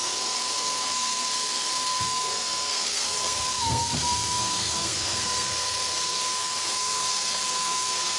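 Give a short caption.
Handheld electric paint sprayer running, a steady high whine over a rushing air hiss.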